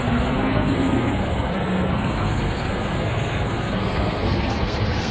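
Steady rushing splash of water falling in a large stone fountain, with a few faint voices in the background.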